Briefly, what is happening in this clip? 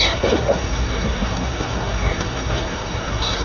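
Newborn kittens mewing in faint, thin, high-pitched squeaks.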